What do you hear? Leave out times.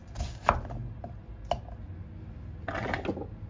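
Kitchen knife cutting carrot and onion on a wooden cutting board.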